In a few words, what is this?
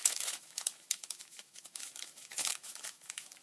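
cellophane bag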